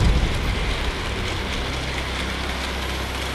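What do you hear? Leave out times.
Model railway trains running past on the track.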